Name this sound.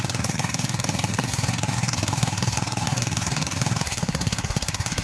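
lawn mower engine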